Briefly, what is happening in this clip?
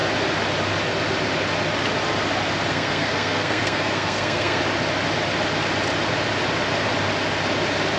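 Steady rushing background noise.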